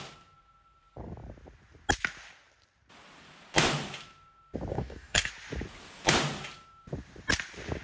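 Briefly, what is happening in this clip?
A long series of rifle shots heard from the target end of a 100-yard range.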